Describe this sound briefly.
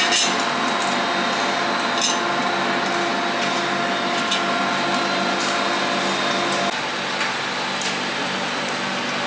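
Steady machine hum, with scattered metallic clinks and knocks of kebab skewers and dishes on a marble counter.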